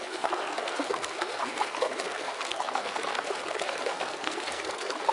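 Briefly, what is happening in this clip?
Shallow forest stream flowing, a steady, unbroken babble of running water with fine, constant splashing.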